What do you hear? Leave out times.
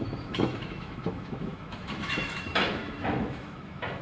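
Sounds of the standing FS class 746 steam locomotive: sharp metallic knocks.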